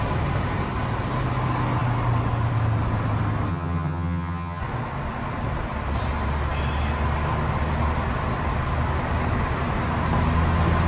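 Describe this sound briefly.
A 2015 Ford Fiesta ST's turbocharged 1.6-litre four-cylinder with its centre silencer deleted, heard from inside the cabin as the car accelerates.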